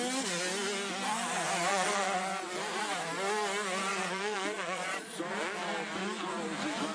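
Several 125 cc two-stroke motocross bikes racing at once, their engines revving up and down as the riders work the throttle over the jumps. Underneath runs a steady low hum.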